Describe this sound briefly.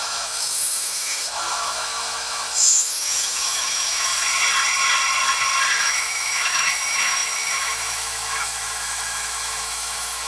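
Benchtop 1-inch belt and disc combination sander running, its abrasive belt grinding down a knife's wooden handle scales. The rasp swells and eases as the wood is pressed to the belt and lifted off, over a steady motor hum.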